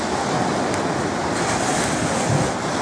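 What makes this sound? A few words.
ocean surf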